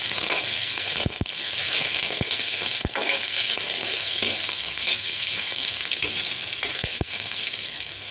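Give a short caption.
Sliced onions sizzling in hot oil in a karahi, with the spatula clicking and knocking against the pan as they are stirred.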